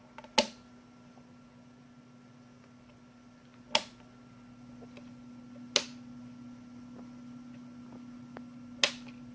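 Small rocker switch on a battery charging panel being flicked, four sharp clicks a few seconds apart, over a faint steady hum.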